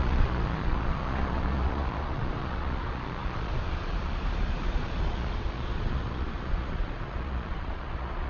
cologne, am weltstadthaus, nord süd fahrt einfahrt
einfahrt zur nord - süd fahrt, nachmittags
verkehrsintervall das resonieren der tunnelstrecke
soundmap nrw: social ambiences - topograühic field recordings